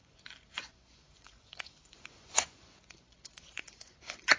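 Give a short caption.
Fingers poking and squeezing clear blue slime in a plastic tub, giving irregular sharp pops and crackles.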